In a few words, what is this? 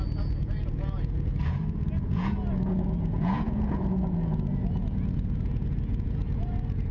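car engine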